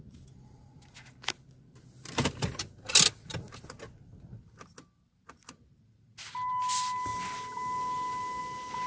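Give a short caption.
Mark VII ChoiceWash XT rollover car wash heard from inside the car.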